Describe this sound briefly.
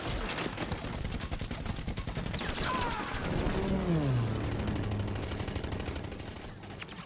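Film battle sound: dense, rapid machine-gun fire with explosions.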